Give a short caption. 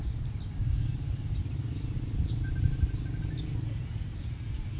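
Several birds chirping.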